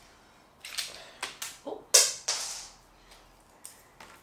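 A little bottle of hard-boiled sweets being opened and handled: a run of sharp clicks and rattles, the loudest about two seconds in, then a few fainter ticks.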